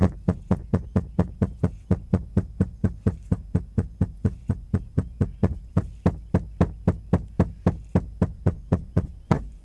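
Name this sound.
stick thumping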